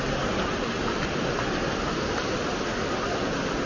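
Steady background hubbub of a busy department-store floor, an even wash of noise without clear voices, with a few faint clicks.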